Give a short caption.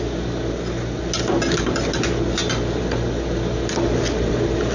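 Steel spatulas chopping and tapping popcorn into ice cream base on a frozen steel cold plate.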